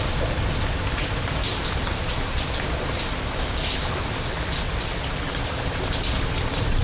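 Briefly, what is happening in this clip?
Thunderstorm.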